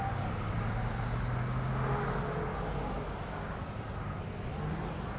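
Street traffic noise with a motor vehicle engine running, a steady low hum that is strongest in the first couple of seconds.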